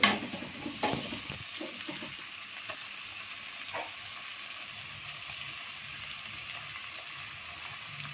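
Onions and a spice paste sizzling in hot oil in a steel kadai, with a steel spatula stirring and scraping the pan. A sharp clink of the spatula on the pan sounds just after the start, with a few softer knocks later, over a steady sizzle.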